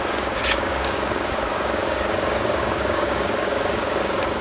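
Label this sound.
lipstick tube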